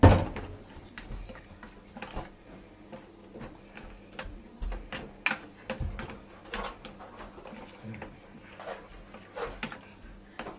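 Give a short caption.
Silicone spatula stirring and scraping a soy-sauce marinade in a clear dish, making irregular light taps and clicks against the dish.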